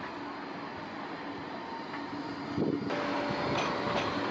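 Bombardier Flexity 2 electric tram passing close by on street track: a steady electric hum over the running noise of wheels on rail. The sound shifts about three seconds in, with more hiss and a new steady tone.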